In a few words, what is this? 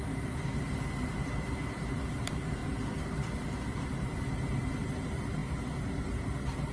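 truck engine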